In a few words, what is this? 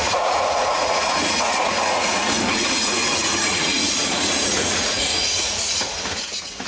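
train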